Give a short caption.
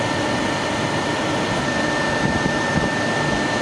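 Soft plastic lure injection machine running with a steady hum holding several constant tones.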